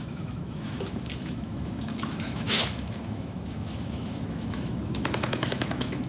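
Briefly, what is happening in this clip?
Wood fire crackling in an open stone hearth, with scattered pops and ticks.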